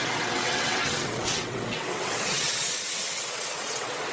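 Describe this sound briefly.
Water running in a bathroom tub/shower.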